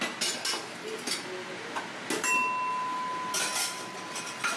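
Kitchen clatter: scattered clinks and knocks of metal pots and utensils. One clink about halfway through leaves a ringing metal note that lasts about two seconds.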